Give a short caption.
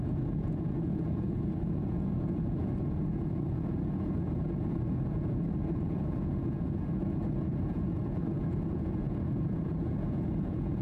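Steady cabin roar of a Skymark Boeing 737-800 in flight: the jet engines and the rush of air over the fuselage, heard from a window seat over the wing. A deep, even drone without changes.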